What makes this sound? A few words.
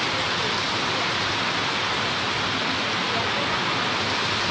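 rain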